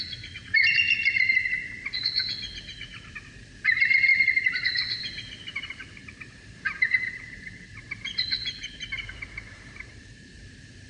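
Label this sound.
animal calls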